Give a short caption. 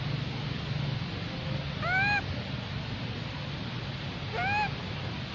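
Long-tailed macaque coo calls.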